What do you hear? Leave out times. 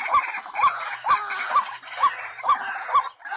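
Fowl-like bird calls repeated in a strict loop.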